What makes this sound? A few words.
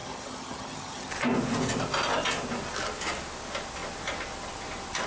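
ratchet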